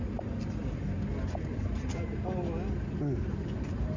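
A steady low outdoor rumble with people talking in the background, and two brief high blips in the first couple of seconds.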